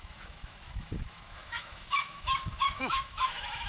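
Domestic fowl calling in the background: a run of short, repeated calls starting about one and a half seconds in, with a couple of low thumps.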